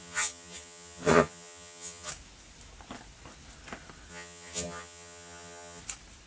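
Irregular small clicks and crackles of hands working with wires and a strip of green-and-yellow electrical tape, with a louder knock about a second in.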